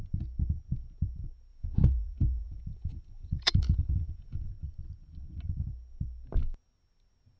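Muffled low thumping and knocking heard through an underwater camera beneath the ice, with a few sharper clicks. It cuts out about six seconds in.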